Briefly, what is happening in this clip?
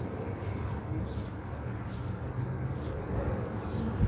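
Outdoor background sound: faint, scattered bird chirps over a steady low rumble.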